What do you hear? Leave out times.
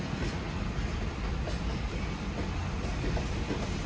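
Freight train of covered hoppers and tank cars rolling through a grade crossing.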